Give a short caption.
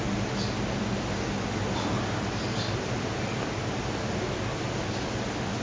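Steady hiss with a low, constant hum underneath, with no speech: the background noise of the recording or sound system.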